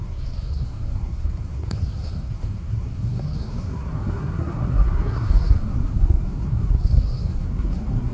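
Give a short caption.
Chirping from a small animal outdoors.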